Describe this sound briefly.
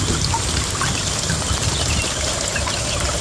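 Small paludarium waterfall trickling and splashing steadily.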